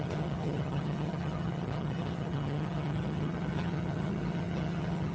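Heavy vehicle engine running steadily with an even, low drone, plus a few faint clicks.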